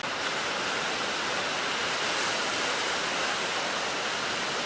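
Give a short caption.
Surf on a sandy beach.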